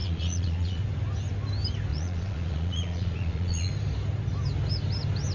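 Rescued baby birds peeping: many short, high chirps that rise and fall, a few a second, over a steady low hum.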